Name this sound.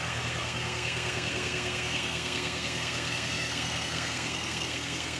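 tractor engine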